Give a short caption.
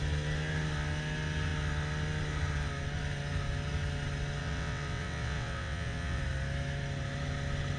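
Snowmobile engine running at a steady cruising speed, heard from on board the machine, holding one even pitch throughout with a steady hiss above it.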